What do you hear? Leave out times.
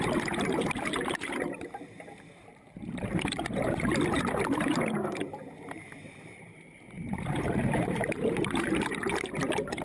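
Scuba diver breathing through a regulator underwater.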